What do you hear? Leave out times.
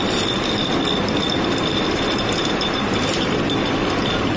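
Neem-infused coconut oil pouring in a thin stream from a steel pot through a strainer into a cup, with a few light clinks over a steady background hiss.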